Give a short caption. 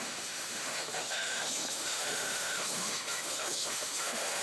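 Water from a garden hose hissing and splashing into a plastic kiddie pool as a pit bull bites and laps at the stream, a steady hiss broken by brief dips.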